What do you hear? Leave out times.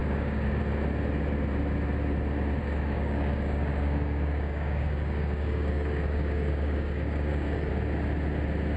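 Cessna 172 light aircraft in flight: its piston engine and propeller drone steadily with a strong low hum, with no change in pitch or level.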